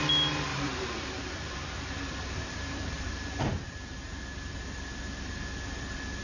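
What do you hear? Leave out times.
Road force wheel balancer spinning a tire-and-wheel assembly to measure rim runout.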